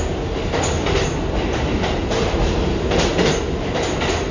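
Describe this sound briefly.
Pullman-Standard R46 subway train pulling out of the station.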